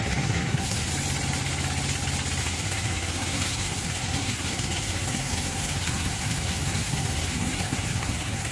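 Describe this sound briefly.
Large vertical band sawmill running and cutting lengthwise through a big log: a steady machine drone under a broad sawing hiss.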